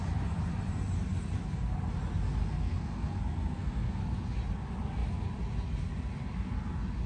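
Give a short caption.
Freight train of tank cars, covered hoppers and boxcars rolling past with a steady low rumble, heard from inside a car.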